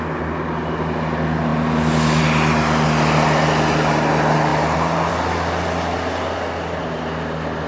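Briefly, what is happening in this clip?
Road traffic: a vehicle engine hums steadily while cars pass.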